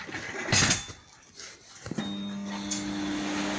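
A single sharp bang about half a second in, then a steady mechanical hum with a low drone that starts about one and a half seconds in and keeps going.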